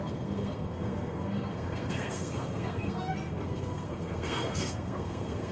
Almeirim, on the train to Porto - ticket inspection
ticket inspector going along the carriage, clipping tickets, talking to some of the passengers, announcing incoming station. train stops for a brief moment at the station.